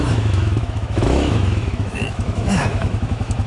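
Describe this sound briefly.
Dirt bike engine running at low revs down a steep, rough descent, its pitch rising and falling several times as the throttle is blipped.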